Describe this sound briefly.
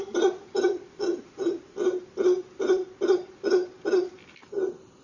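Howler monkey calling.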